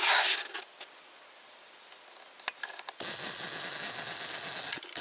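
A short burst of rustling and handling noise on the camera microphone, followed by a few faint sharp clicks and ticks.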